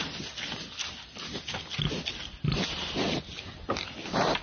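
Pigs giving short grunts as they feed: a couple about two seconds in and a few more near the end.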